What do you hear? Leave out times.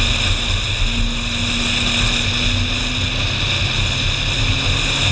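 Steady rush of wind and road noise on a camera mounted outside a Ferrari 458 Spider, with the car's 4.5-litre V8 running underneath.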